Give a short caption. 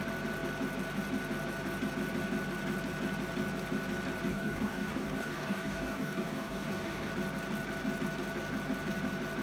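Argus CO2 laser engraver raster-engraving wood: the laser head's motor-driven carriage shuttles rapidly back and forth along the gantry, making a fast, steady, even rattle like a sewing machine, over a steady high hum.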